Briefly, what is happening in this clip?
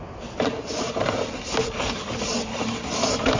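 Sewer inspection camera's push cable being pulled back out of the line and fed onto its reel: a steady rubbing rumble with a faint hum and frequent sharp clicks and knocks.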